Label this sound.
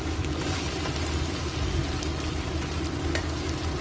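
frying food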